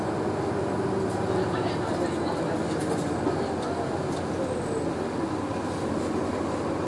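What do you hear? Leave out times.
Inside a NovaBus LFS hybrid bus under way: the Allison EP 40 hybrid electric drive whines, rising and falling in pitch as the bus speeds up and slows, over the Cummins ISL9 diesel and road noise.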